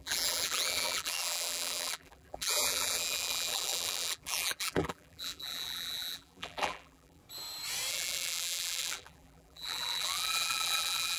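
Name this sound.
power drill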